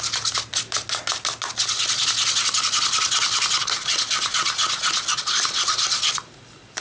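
Rapid, continuous rubbing and scraping that stops abruptly about six seconds in.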